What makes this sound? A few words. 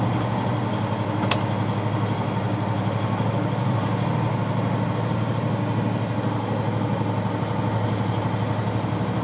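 vehicle engine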